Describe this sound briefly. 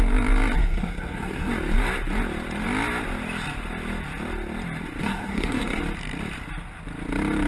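Dirt bike engine running while riding a dirt trail, its pitch rising and falling as the rider works the throttle, under steady wind rush on the microphone.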